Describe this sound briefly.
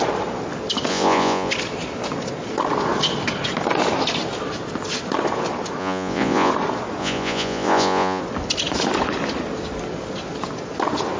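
A tennis rally.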